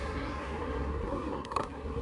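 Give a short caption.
Steady low rumble of riding noise picked up by a camera mounted low on a bicycle: tyres rolling on asphalt, with wind and vibration on the microphone.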